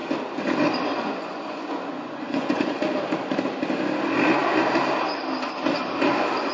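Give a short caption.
Trial motorcycle engine running with uneven revs, rising and falling as the rider manoeuvres the bike.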